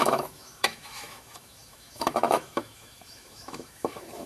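Screwdriver tightening a small bolt that clamps a steel welding rod between metal washers on a wooden handle: a few short metal scrapes and clicks, the longest near the start and another about two seconds in.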